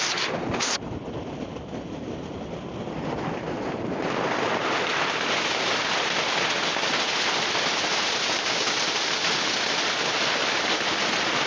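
Hailstorm: hailstones pelting corrugated tin roofs and the ground in a dense, steady clatter that grows louder about three and a half seconds in.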